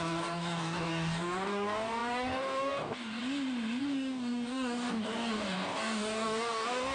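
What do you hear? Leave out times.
Rally cars' engines at full throttle. A Renault Clio accelerates away, its engine note climbing steadily.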